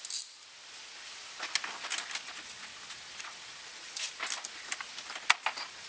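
Short bursts of metallic clicking and clinking from a ratchet and socket working the 10 mm bolts that hold the electric cooling fan, with one sharp click near the end.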